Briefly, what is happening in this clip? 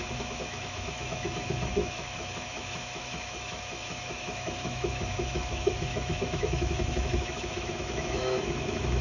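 Ortur Laser Master 2 Pro diode laser engraver running a fill pass, its stepper motors whirring in a fast repeating pattern as the head scans back and forth across the tile, over a steady hum.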